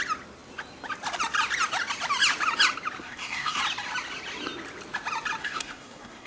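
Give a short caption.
Birds chirping and twittering in repeated bursts of quick, short high notes, with brief lulls between the bursts.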